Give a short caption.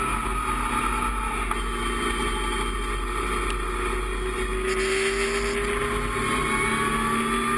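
Datsun 260Z race car's inline-six engine heard from inside the cockpit, running hard under load.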